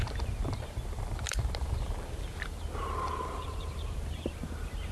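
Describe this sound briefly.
Korth NXS .357 Magnum revolver.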